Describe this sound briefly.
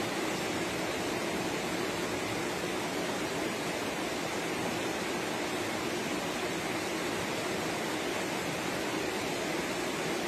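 Rain pouring down steadily, a loud, even hiss that never lets up.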